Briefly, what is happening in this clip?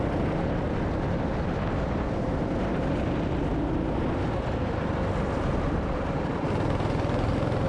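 Go-kart engine running hard, heard from the driver's seat as the kart laps the track.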